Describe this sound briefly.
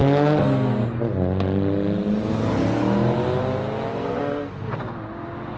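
Several performance cars accelerating hard one after another, each engine climbing steeply in pitch and dropping back at every upshift as it pulls away through the gears.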